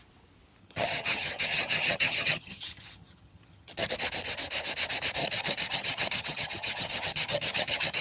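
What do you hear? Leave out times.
Dixon Ticonderoga No. 2 wooden pencil scratching on paper: looping strokes broken by two short pauses.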